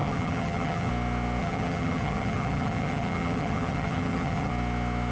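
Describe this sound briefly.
Steady electrical mains hum, with a fainter high steady whine above it, unchanging throughout.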